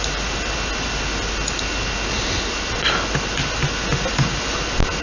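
Computer mouse clicking: a couple of quick double clicks, then a few single clicks, the sharpest near the end, over a steady low hum.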